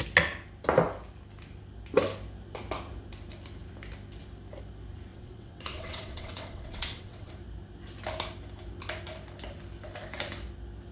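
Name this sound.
mortar and pestle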